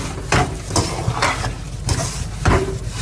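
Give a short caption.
Wooden spatula stirring and scraping wet, thickening semolina halwa in a nonstick frying pan.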